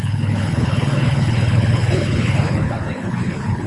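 A motor vehicle engine running close by with a steady low hum, easing off near the end.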